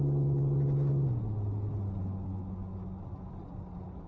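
Ford Explorer Sport Trac's 4.0-litre V6, heard from inside the cab: a loud, steady exhaust drone that drops in pitch about a second in as the revs fall, then carries on quieter as a low drone.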